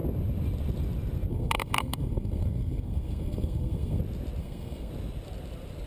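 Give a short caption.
Wind buffeting the microphone of a bike-mounted camera.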